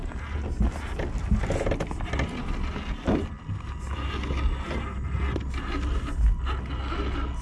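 Radio-controlled rock crawler climbing granite boulders: its small electric motor and gears whine faintly while the tyres scrape and click on the rock, with one sharp knock about three seconds in. A low rumble of wind on the microphone runs underneath.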